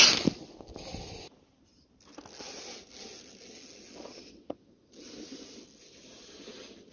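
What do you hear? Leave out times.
An electric RC buggy (HBX Bonzer) drives through snow, its tyres churning and spraying snow with a rushing noise.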